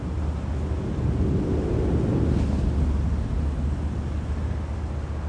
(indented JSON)
{
  "title": "Lithuania, near Utena, from under the hay",
  "date": "2012-10-05 15:10:00",
  "description": "it's going to drizzle and I hid a recorder under a pile of hay..tractor working in the distance...",
  "latitude": "55.55",
  "longitude": "25.56",
  "altitude": "101",
  "timezone": "Europe/Vilnius"
}